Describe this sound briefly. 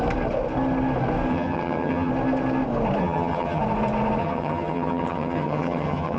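Ford Ka 1400 rally car's engine heard from inside the cabin, driven hard on a gravel stage: the revs climb and fall through gear changes, dropping deeply a few times under braking before pulling up again. Sharp clicks of gravel striking the car run through it.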